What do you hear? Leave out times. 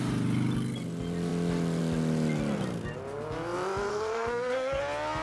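Motorcycle engine sound.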